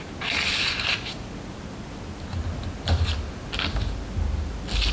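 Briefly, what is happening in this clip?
Stiff cardstock being handled and pressed together on a cutting mat: short rustles, scrapes and light taps of the paper, coming in a few separate bursts.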